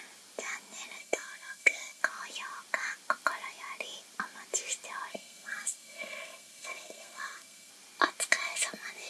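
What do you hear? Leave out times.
A woman whispering close to the microphone in short breathy phrases.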